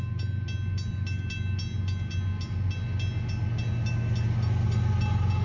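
Railroad crossing bell ringing steadily at about four strikes a second. Under it the low diesel engine rumble of an approaching CN freight locomotive grows louder, and it drowns out the bell near the end.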